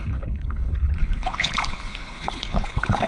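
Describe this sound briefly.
Pool water splashing under overhead fountain jets.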